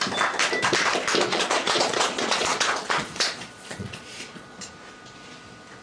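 Audience applauding for about four seconds, then dying away to a few scattered claps.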